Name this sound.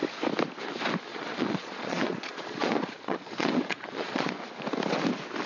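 footsteps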